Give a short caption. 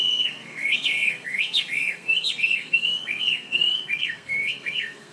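Chinese hwamei (Garrulax canorus) singing.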